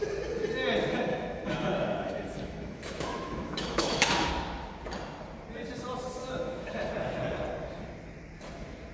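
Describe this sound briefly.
Badminton doubles play in a large hall: sharp racket strikes on the shuttlecock and footfalls on the wooden court, with players' voices and a few short high squeaks.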